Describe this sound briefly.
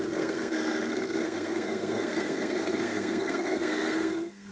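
Cold saw (circular metal-cutting chop saw) running steadily with a constant hum, its blade cutting through square metal tubing.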